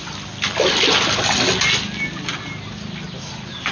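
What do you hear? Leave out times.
A hooked patin (Pangasius catfish) thrashing at the pond surface by the bank.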